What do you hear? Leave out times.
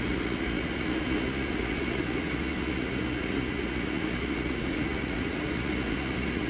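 Cabin noise inside a Boeing 757-200 on its landing approach: a steady rush of airflow and jet engine noise.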